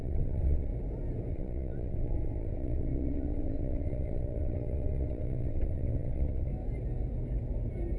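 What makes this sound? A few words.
car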